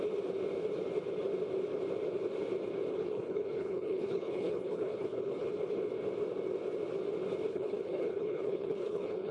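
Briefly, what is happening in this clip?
Waste oil burner running on forced air from a 12-volt bilge blower: a steady, loud rushing of flame and air, with a faint high steady tone over it.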